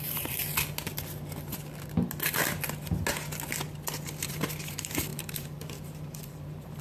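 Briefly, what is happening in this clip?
A Pokémon trading card booster pack being torn open by hand.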